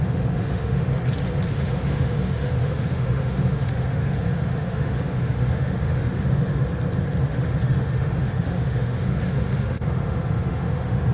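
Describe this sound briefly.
Sliced onions, cashews and garlic sizzling steadily in hot mustard oil and ghee in a pan as they are stirred, over a steady low hum.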